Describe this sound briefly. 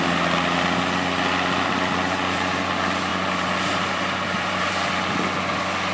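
Massey Ferguson 1200 articulated tractor's six-cylinder diesel engine running steadily under load while pulling a semi-mounted plough through the soil.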